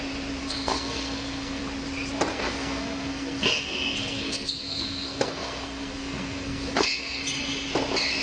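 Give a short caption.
Tennis balls struck by rackets on an indoor hard court, about seven sharp pops at uneven intervals, with sneakers squeaking briefly between them. A steady hum runs underneath, and the sound carries the ring of a large hall.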